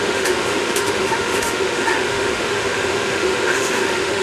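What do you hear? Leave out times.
Steady hum and hiss throughout, with scattered light clicks and scrapes as a brush and small metal tool work carbon off an EGR valve held over a metal pan.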